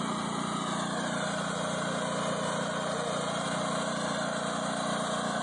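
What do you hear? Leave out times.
Riding lawn mower engine running steadily, growing gradually louder as the mower drives up close.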